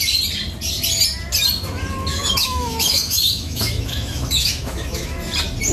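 Birds chirping and squawking in quick, high-pitched bursts, with a few short sliding calls about one and a half to two and a half seconds in.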